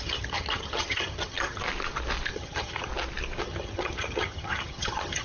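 A person chewing a mouthful of food close to the microphone: an irregular run of small mouth clicks and crunches, several a second.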